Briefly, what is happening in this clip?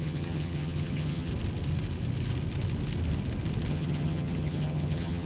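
A car driving in steady rain: a continuous low rumble of engine and tyres, with the hiss of rain falling on the car.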